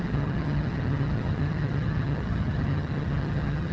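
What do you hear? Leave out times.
Steady background noise: a low rumble with hiss over it and a faint, thin high tone, unchanging throughout.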